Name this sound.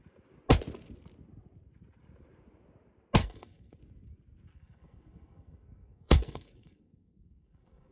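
rifle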